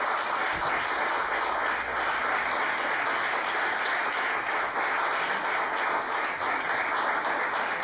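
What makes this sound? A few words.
applause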